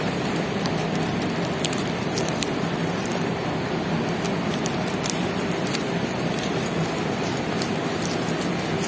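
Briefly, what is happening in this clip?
Steady low hum and hiss with faint, scattered small clicks and taps.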